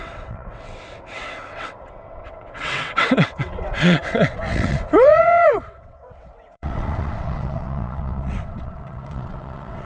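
Men laughing and gasping, with one loud whoop about five seconds in whose pitch rises and falls. After a brief lull, a steady low rumble comes in.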